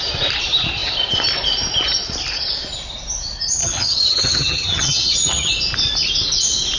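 Several songbirds singing, with many short, high chirps and trills overlapping, busiest in the second half. Soft footsteps on a path sound faintly underneath.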